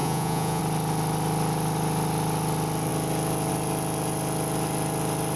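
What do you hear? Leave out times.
Arc welding.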